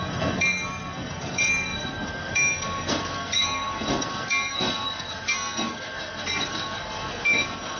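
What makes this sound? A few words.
train horn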